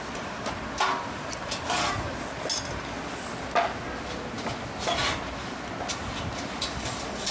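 A brush knocking and scraping on metal baking trays as they are greased: a few sharp irregular clicks and knocks, the loudest about three and a half seconds in, then lighter ticks.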